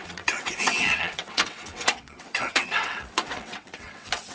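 Sheet-metal exhaust fan housing being worked into a ceiling opening: an irregular run of sharp clicks and knocks with scraping and rustling between them.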